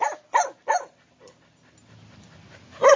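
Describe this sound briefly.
Dog barking in play: a quick run of about ten short barks.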